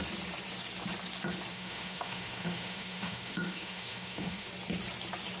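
Shrimp sizzling in a skillet in butter and a little heavy cream, with a steady hiss, while a wooden spatula scrapes and knocks against the pan about once a second; one knock past the middle stands out as the loudest.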